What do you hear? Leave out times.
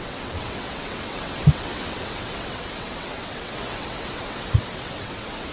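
Steady hiss of background noise from an open microphone on a video call, with three short low thumps.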